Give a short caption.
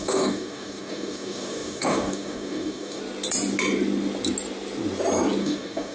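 Cutlery and dishes clinking: scattered sharp clicks and knocks, irregularly spaced.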